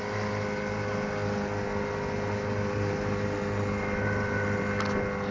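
Loud boat motor running at a steady speed as the boat moves across the lake, a constant hum with an even pitch throughout.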